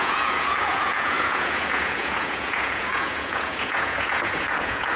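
Spectators in a sports hall applauding a won point, with a cheering shout at the start. The clapping slowly thins out.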